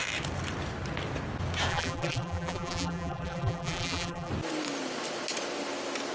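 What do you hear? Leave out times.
Irregular sharp clicks and crackles of a foam food tray and its plastic wrapping being handled.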